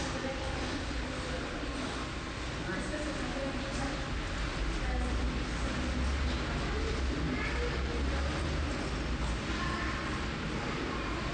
Prague, Czech Republic - Pedestrian Tunnel from Žižkov to Karlín
recorded as part of Radio Spaces workshop in Prague
3 October 2012, 17:30